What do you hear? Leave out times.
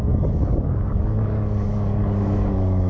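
Side-by-side UTV engine running steadily.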